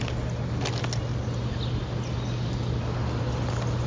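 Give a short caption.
Outdoor background with a few faint bird chirps. After a sudden cut, a steady low hum with a few light footsteps.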